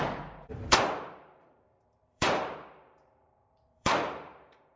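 Handgun shots echoing in an indoor shooting range: five loud shots, one every second or so, with a fainter shot just before the second. Each one rings out and dies away in the range.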